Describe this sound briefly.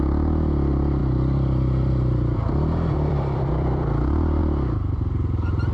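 KTM 525 XC quad's single-cylinder four-stroke engine running while riding, its revs rising and falling.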